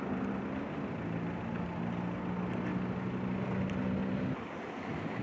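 A motor vehicle's engine running steadily under a broad rush of noise; the engine hum stops about four seconds in.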